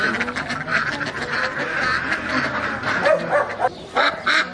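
A flock of domestic ducks quacking, with a fast run of loud, evenly spaced quacks, about four a second, near the end.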